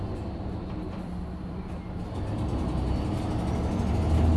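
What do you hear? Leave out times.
Scania N94UD double-decker bus on the move, heard from the top deck: the rear five-cylinder diesel runs steadily under road noise and body rattle. There are a few sharp knocks from the bodywork and fittings.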